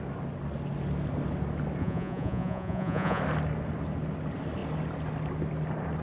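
Container ship passing across the water, its engine giving a steady low drone under a hiss of wind and water. A brief louder rush of noise comes about halfway through.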